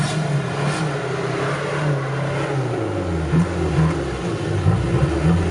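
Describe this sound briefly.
Off-road 4x4 vehicle engine revving up and down under load, with a few sharp knocks along the way.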